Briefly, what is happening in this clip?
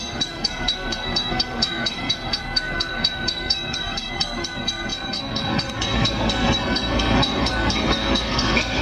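Two GP16 diesel locomotives running steadily as they move a cut of boxcars in switching.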